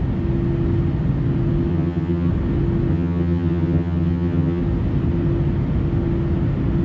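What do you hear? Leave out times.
Cabin noise of an Airbus A320-214 in flight, heard from a window seat: a steady rush of airflow over the drone of its CFM56 engines.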